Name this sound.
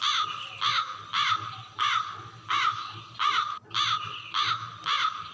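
bird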